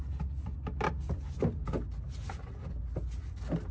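Scattered plastic clicks and knocks of engine-bay parts being handled and pushed back into place, the loudest about one and a half seconds in, over a steady low rumble.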